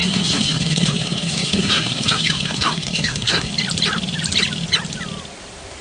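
Male sharp-tailed grouse dancing on a lek: a fast, steady drumming rattle of stamping feet and rattling tail feathers, with many short clucks and squawking calls over it. The dance sound stops abruptly near the end, leaving a few scattered calls.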